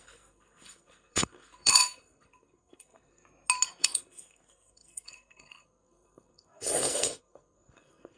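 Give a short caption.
A fork clinking and scraping against a ceramic salad bowl, with chewing of fresh cucumber-and-tomato salad, in scattered short taps and clicks.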